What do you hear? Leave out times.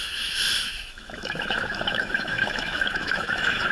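Scuba diver breathing underwater through a regulator, heard from the diver's own camera.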